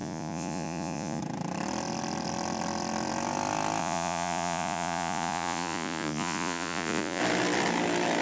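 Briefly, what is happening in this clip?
ATV engines idling at a dirt drag strip start line.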